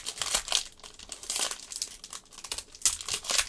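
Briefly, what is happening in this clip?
Wrapper of a trading-card pack crinkling and tearing as it is opened by hand, a run of irregular crackles.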